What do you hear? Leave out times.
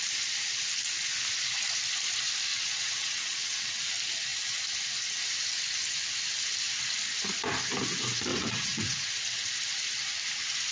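Flour-coated beef cubes sizzling faintly and steadily in shallow oil in a nonstick frying pan, browning over low heat.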